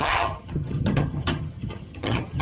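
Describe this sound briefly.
Hand tools knocking, clicking and scraping on the sheet-metal drum housing of a rice threshing machine under repair.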